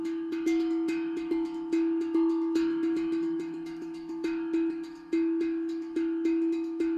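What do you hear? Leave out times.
Steel tongue drum played with the fingers: a quick, continuous stream of struck metal notes, each ringing on, over a low note that keeps sounding.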